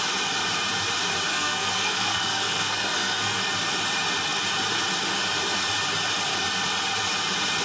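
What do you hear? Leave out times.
CNC router spindle running at high speed with a steady whine while its thin end mill carves a polystyrene foam block.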